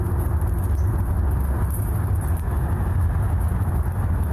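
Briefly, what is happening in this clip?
Wind buffeting an outdoor microphone: a loud, steady low rumble.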